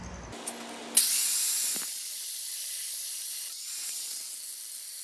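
Angle grinder with a thin cut-off disc cutting through two upright steel chain links clamped in a vise. The cut bites in sharply about a second in, then runs as a steady, high-pitched hissing grind until it drops away near the end.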